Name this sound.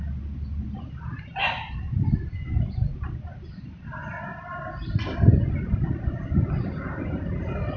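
chicken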